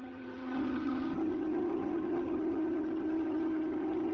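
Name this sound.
steam whistle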